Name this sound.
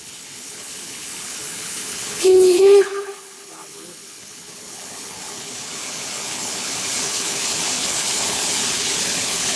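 steam locomotive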